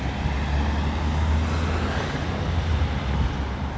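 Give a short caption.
A motor vehicle passing by on a city street: a steady low engine drone.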